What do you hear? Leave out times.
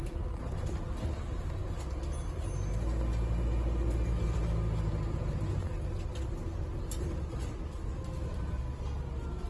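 Alexander Dennis Enviro400 MMC bus under way, heard from inside the passenger saloon: a steady low rumble of drivetrain and road.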